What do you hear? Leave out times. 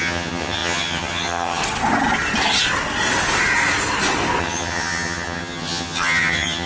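Young shih tzu puppies giving short, irregular yips and squeals as they play-fight, with a few sharp clicks among them.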